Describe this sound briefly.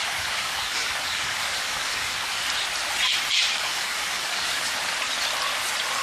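Steady rain hiss, with a few short, sharp bird calls.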